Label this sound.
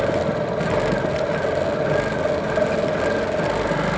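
motorcycle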